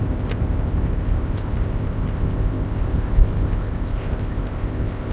Ave, New York, NY, USA - cold winter